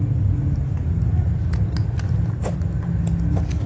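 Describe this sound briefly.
Newborn puppies suckling at their mother's teats: scattered small wet smacks and clicks, with one or two faint squeaks, over a steady low hum.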